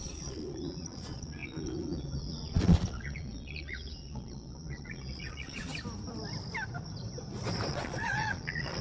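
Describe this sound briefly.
Grassland ambience: a steady high insect trill with scattered bird chirps and calls, and intermittent clicks and rustles.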